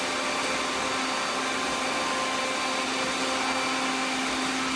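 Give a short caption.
Several robot vacuum cleaners running at once: a steady whirring hum of their motors and brushes.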